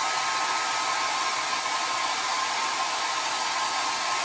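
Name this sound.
hair dryer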